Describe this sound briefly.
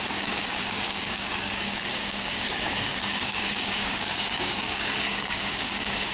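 Diced onions frying in hot oil in a pot.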